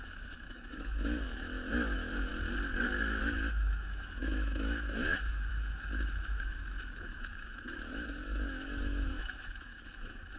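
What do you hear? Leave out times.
Dirt bike engine revving up and falling back again and again as the rider works the throttle, with wind buffeting the microphone.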